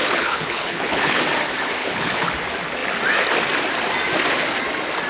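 Floodwater rushing down a street and splashing around people wading through it, with faint voices now and then.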